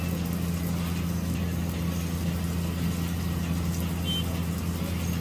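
Diesel engine of a Vögele asphalt paver running steadily while paving, a continuous low drone.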